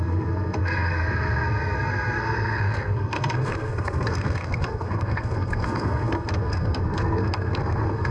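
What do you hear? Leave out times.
A bicycle ride heard from a camera mounted on the bike.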